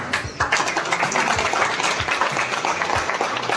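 A crowd clapping in steady, continuous applause.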